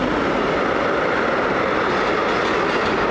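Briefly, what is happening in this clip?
Long electric-hauled freight train of hopper wagons passing on the line.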